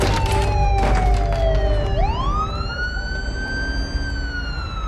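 Siren wailing: its pitch slides down, sweeps back up about two seconds in, holds, then falls again. A few sharp hits in the first second.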